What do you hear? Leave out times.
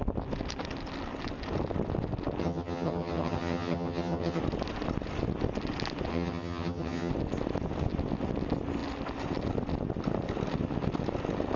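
Wind buffeting the microphone of a camera on a moving bicycle, a steady rushing rumble with frequent small clicks and rattles from the bike going over the road surface.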